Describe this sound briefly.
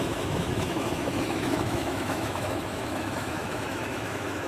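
Irrigation water gushing from a deep tubewell's outlet pipe and splashing into a concrete outlet tank, a loud steady rush.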